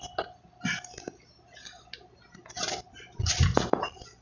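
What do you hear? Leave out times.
Metal plates on a plate-loaded adjustable dumbbell clinking and rattling in short, irregular knocks as the dumbbell is curled.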